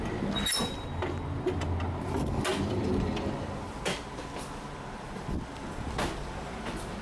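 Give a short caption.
Interior of a 221 series electric multiple-unit car: a steady low hum with a faint steady tone from the car's equipment, and scattered sharp clicks and knocks.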